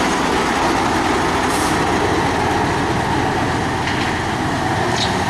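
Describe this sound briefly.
Nissan Diesel concrete mixer trucks driving slowly past.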